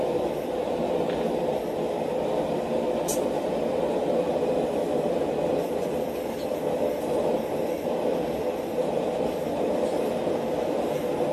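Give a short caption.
Forge running with a steady rushing noise while heating flat steel stock, with a few faint metal clinks.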